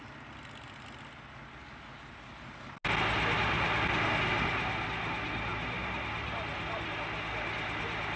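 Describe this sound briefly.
A steady engine-like hum outdoors.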